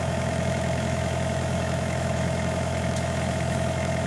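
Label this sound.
chainsaw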